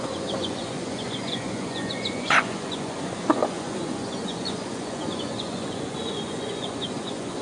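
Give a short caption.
A hen dust-bathing in loose soil and mulch: mostly quiet.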